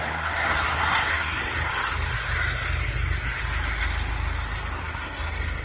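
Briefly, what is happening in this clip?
Eurocopter EC135 twin-turbine helicopter flying away low after take-off: the rotor's low beat and the turbine whine slide down in pitch and gradually fade.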